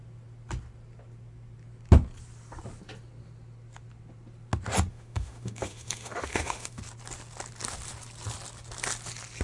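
A sealed box of trading cards being handled and opened. A sharp knock comes about two seconds in, then from about halfway a run of plastic wrapping crinkling and tearing.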